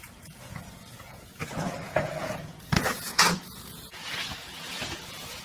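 BMX bike being ridden on pavement: rolling and scuffing noise with sharp knocks of the bike hitting the ground. The loudest are two knocks about half a second apart, around halfway through.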